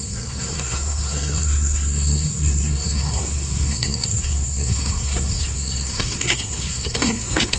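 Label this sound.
cricket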